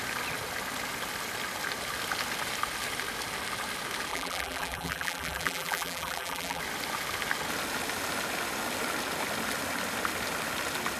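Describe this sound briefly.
A pond fountain's jets falling back onto the water around a coot's nest, a steady splashing hiss.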